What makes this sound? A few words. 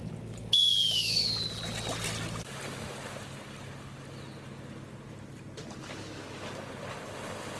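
water splashing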